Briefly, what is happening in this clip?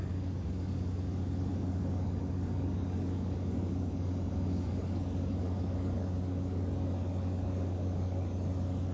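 Steady cabin drone of a small high-wing propeller airplane in flight: a constant, loud low hum from the engine and propeller that holds one pitch.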